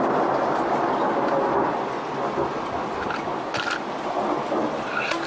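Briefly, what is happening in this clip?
Two thunderclaps in a torrential rainstorm.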